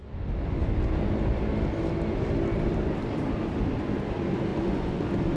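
Silence for about a second, then a steady city-street noise of traffic with a low rumble.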